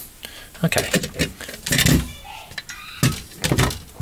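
A series of metal clicks and knocks as a mortise lock cylinder is handled and taken out of a ball-mount vise. The loudest knock comes about two seconds in, and a few more follow near the end.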